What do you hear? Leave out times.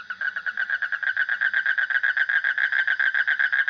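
Toads calling in long, rapid trills steady in pitch, loud trills alternating with quieter ones.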